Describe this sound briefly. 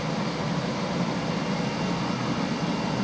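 Steady whirring of the Epilog Fusion CO2 laser engraver's fans.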